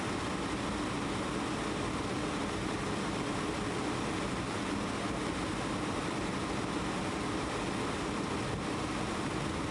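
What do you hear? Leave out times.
Steady jet engine drone and rushing airflow inside the cabin of an Airbus A320-200 on descent toward landing, with a faint steady hum in it.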